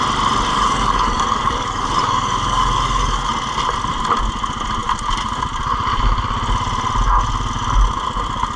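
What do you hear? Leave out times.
Honda Foreman ATV engine running steadily as it rides along, with a few brief knocks and rattles.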